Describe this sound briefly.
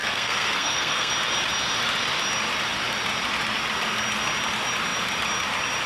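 HO-scale model freight cars rolling past on the layout's track: a steady, even rushing clatter of small wheels on rail, with a thin high steady whine running through it.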